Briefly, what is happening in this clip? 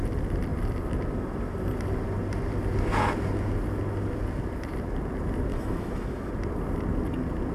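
Car driving on a country road, heard from inside the cabin: a steady low rumble of engine and tyres.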